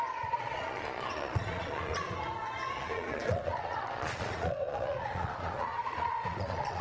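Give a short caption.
Basketball bouncing on a hardwood gym floor, with voices of players and spectators echoing through the gymnasium.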